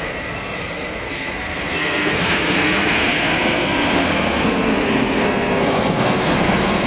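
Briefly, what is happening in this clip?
Airbus A340-300 airliner on final approach, its four CFM56 engines at approach power.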